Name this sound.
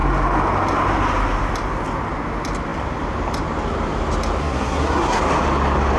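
car traffic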